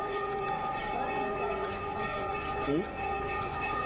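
A steady droning tone held at several pitches at once, unbroken and fairly loud, with brief snatches of voices over it.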